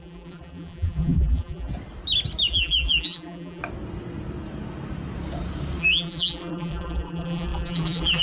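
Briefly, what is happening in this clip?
Yellow-cheeked tit calling.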